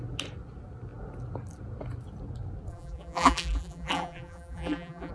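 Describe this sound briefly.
Chunks of compressed cornstarch crunching as they are bitten and chewed close to the microphone.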